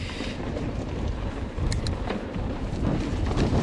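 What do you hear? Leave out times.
Trek Roscoe 9 hardtail mountain bike rolling fast over dirt singletrack: continuous tyre rumble on the trail with the frame and parts rattling over bumps, and wind buffeting the microphone.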